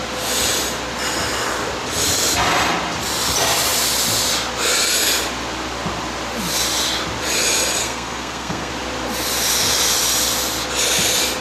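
Short, forceful breaths through the nose and mouth: about ten rasping exhalations at irregular intervals of roughly a second, from the strain of holding flexing poses. The sharpest comes about two and a half seconds in. A faint steady hum runs underneath.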